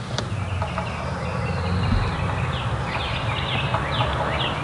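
Songbirds chirping, a run of short notes that each fall in pitch, clustered in the second half, over a low steady rumble of outdoor background noise.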